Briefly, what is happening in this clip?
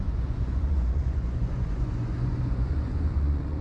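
A boat engine running with a steady low rumble and hum.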